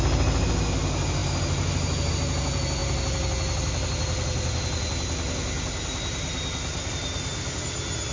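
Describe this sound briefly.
Zanussi ZWF16070W1 washing machine's drum spinning down: the motor whine falls steadily in pitch while the low rumble of the drum fades away.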